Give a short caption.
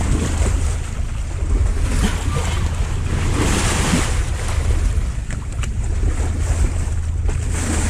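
Boat motor running with a steady low hum, under wind buffeting the microphone and water rushing and splashing past the hull.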